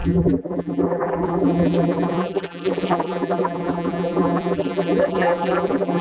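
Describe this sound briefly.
Paper fast-food bag and foil-lined sandwich wrapper rustling and crinkling as they are opened and handled.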